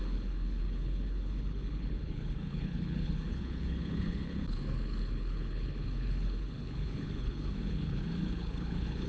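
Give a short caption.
Go-kart engine heard from a camera on the kart.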